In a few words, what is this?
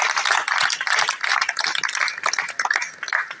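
clapping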